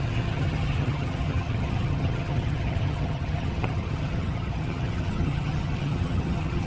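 Abra water taxi's engine running steadily while under way: a low, even hum with a steady hiss over it.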